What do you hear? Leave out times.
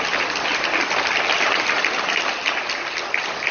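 Audience applauding.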